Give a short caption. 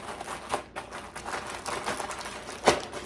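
Plastic zip-top storage bag crinkling and squishing as meatloaf mixture is kneaded inside it by hand.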